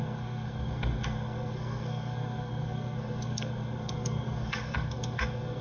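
Scattered clicks of a computer keyboard and mouse: a pair about a second in, then a quicker run of about nine between three and a half and five and a half seconds in, over a steady low hum.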